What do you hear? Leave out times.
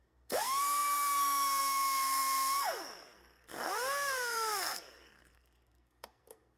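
Handheld cut-off tool with a small abrasive wheel run free, not cutting.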